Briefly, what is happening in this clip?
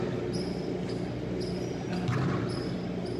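Basketballs bouncing on a hard court floor in a large echoing gym.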